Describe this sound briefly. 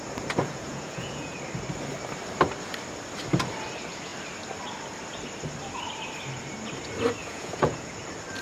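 Forest ambience.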